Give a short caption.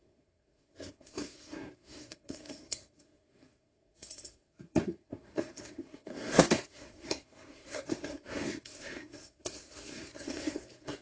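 A cardboard retail box being cut open with a utility knife and unpacked: small clicks and scrapes of the blade and cardboard.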